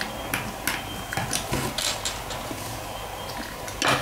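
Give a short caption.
Small plastic K'nex rods and connectors clicking and tapping as they are handled, pushed together and set down on a wooden table: scattered faint clicks.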